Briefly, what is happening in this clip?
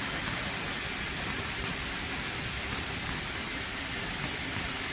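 Steady hiss of a robotic car-body assembly cell, with a faint machinery hum and scattered faint clicks.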